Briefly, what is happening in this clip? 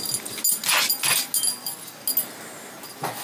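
Pit bull puppy sniffing and snuffling at a crab.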